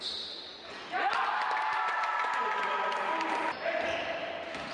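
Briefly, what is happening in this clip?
Basketball game in a large gym hall: a ball bouncing on the hardwood court, with voices echoing in the hall.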